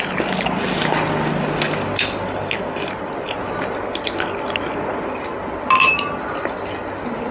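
Close-up chewing of food with wet mouth clicks, and wooden chopsticks tapping the ceramic bowls. The sharpest click comes about two seconds in, and a short ringing clink comes about five and a half seconds in.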